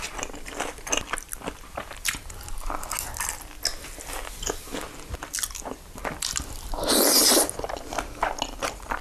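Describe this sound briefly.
Close-miked eating: crunching and chewing of crispy glutinous-rice battered sweet-and-sour pork.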